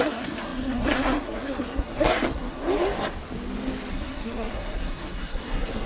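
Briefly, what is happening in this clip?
Powerboat outboard engines running at speed through choppy water, their pitch rising and falling, over surf and heavy wind on the microphone.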